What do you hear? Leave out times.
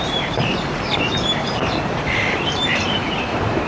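Birds chirping and calling, many short notes with a couple of quick trills, over a steady outdoor background hum.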